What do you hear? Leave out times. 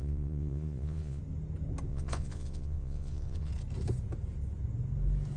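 Infiniti M37's 3.7-litre V6 running at idle, a steady low rumble heard from inside the cabin, with a few light clicks and jingles over it.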